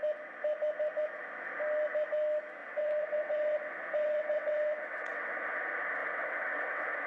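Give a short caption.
Morse code from a moon-bounce amateur radio station's speaker: a single steady tone keyed on and off in dots and dashes over steady receiver hiss.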